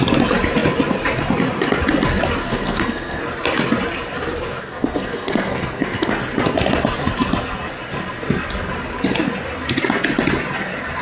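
Computer keyboard typing: irregular runs of sharp keystroke clicks, in clusters with short pauses between, over a steady background hiss.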